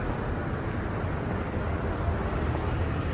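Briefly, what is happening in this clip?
Steady outdoor traffic noise with a low rumble, as heard walking along a storefront.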